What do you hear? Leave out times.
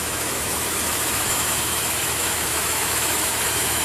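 Rice combine harvester running in the crop: a steady engine under load with the hiss and rattle of its cutting and threshing machinery, growing louder as it comes close.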